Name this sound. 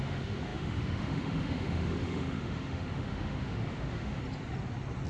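car engine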